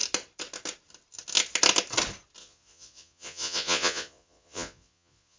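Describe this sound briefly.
A cardboard box being torn open by hand.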